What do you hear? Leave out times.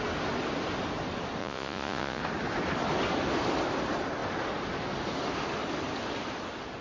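Sea waves breaking and washing in.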